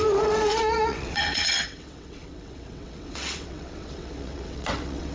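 Pineapple juice poured from a can into a container, its ringing tone rising slowly as the container fills for about a second, followed by a short metallic clink of the can.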